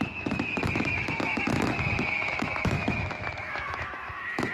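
Aerial fireworks going off in a fast, dense run of bangs and cracks, several a second, with a long high whistle slowly falling in pitch through most of it. The bangs thin out briefly and pick up again near the end.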